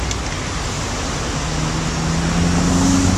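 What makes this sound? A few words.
traffic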